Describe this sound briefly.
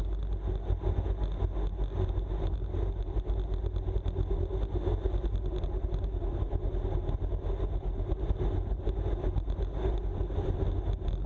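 Steady wind rush over the microphone and tyre hum from a road racing bike ridden at race speed.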